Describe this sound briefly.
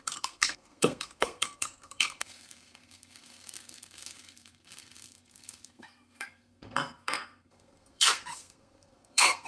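Kitchen prep sounds: a knife tapping through sausage onto a wooden cutting board, a stick rattling and clinking as it beats eggs in a glass measuring cup, and stainless steel bowls clinking on the counter. These come as a series of separate knocks and clinks.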